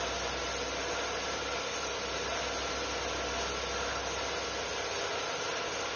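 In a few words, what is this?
spray gun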